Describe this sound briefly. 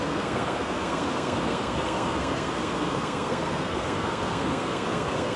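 Creek water rushing steadily over a shallow rocky riffle, an even, unbroken wash of noise.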